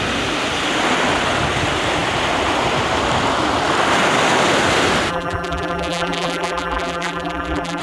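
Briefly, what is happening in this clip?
Small Black Sea waves breaking and washing up a sandy beach.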